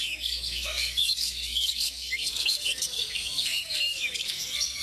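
Many caged oriental magpie-robins singing at once: a dense, unbroken chorus of quick, overlapping chirps and whistles.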